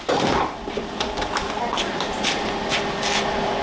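A door being opened to step outside: a loud knock-and-swing sound about a third of a second in, then a few short clicks and knocks over a steady low hum.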